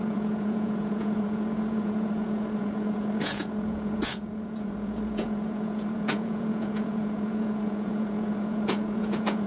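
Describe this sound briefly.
MIG welder tacking sheet steel.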